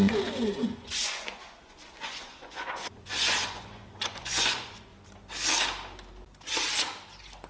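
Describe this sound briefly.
A wet-stone sharpener's motor hums steadily.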